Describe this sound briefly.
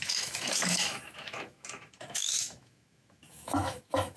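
Ratchet wrench clicking in repeated strokes as the KTM 1190 RC8 R's V-twin crankshaft is turned by hand, bringing the piston down in the opened cylinder.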